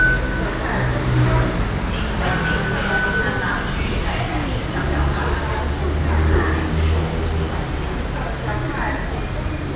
in the Xindian District Office Station Hall, Zoom H4n+ Soundman OKM II
Xindian District, 捷運新店區公所站(北新), 28 June